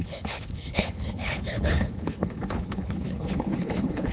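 Homemade wagon rolling fast over rough asphalt: a steady low rumble from its wheels with many small clicks and knocks from the wagon body, sounding like it has an engine.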